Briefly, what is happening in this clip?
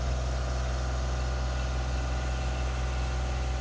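Genie S-40 boom lift's engine running at a steady speed while the boom is operated from the platform.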